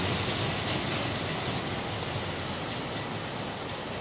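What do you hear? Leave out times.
Container wagons of a freight train rolling past on the rails, their wheels making a steady rumble with a few clicks over rail joints. The sound fades steadily as the tail of the train draws away.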